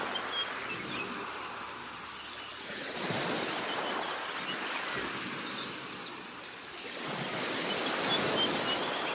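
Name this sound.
ocean waves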